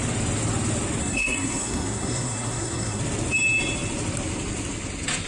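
Motor scooter being ridden at low speed: engine running with wind and road noise on the microphone, a steady low rumble, with two short high squeaks about a second and a half and three and a half seconds in.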